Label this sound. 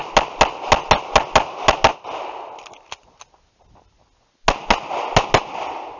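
pistol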